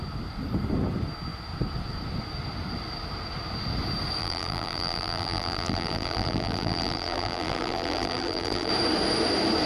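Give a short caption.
MÁV class V43 (431) electric locomotive and its passenger carriages pulling into a station stop, with a steady high-pitched wheel squeal.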